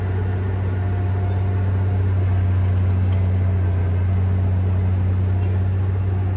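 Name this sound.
bulldozer engine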